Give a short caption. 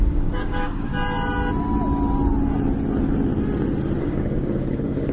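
Car horns honking: a few short toots.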